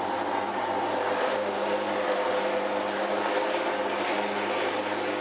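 Steady machine hum and hiss: a few fixed tones over an even rush of noise, unchanging in level.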